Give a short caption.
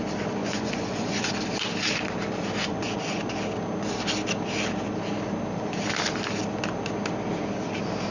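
A sheet of paper being folded and creased by hand on a wooden tabletop.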